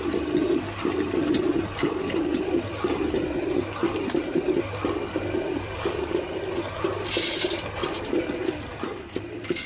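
Electric stone mill running, a steady low hum under a churning, sloshing noise as the grinding stone turns roasted kernels into a runny brown paste. Near the end a brief rattle comes as kernels are tipped from a basket into the mill's steel hopper.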